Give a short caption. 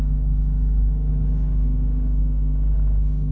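Low, steady mains hum that does not change, with no tumbling or sloshing: the washing machine's drum is at rest in a soak pause of the hand wash cycle.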